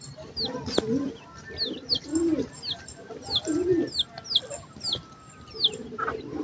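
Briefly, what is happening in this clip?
Grey francolin chicks peeping.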